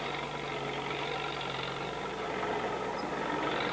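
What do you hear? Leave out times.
Farm tractor pulling a corn chopper (forage harvester) through field corn, its engine and the harvesting machinery running steadily.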